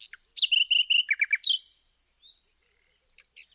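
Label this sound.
songbird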